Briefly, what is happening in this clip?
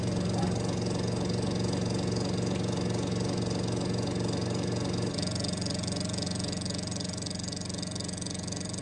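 Large gear-head metal lathe running at speed, turning down the outer diameter of a thick steel hydraulic cylinder head, with the tool cutting steel.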